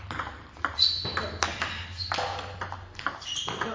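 Table tennis ball clicking off rubber-covered paddles and bouncing on the table in quick succession during a short-push and flip drill, about three hits a second.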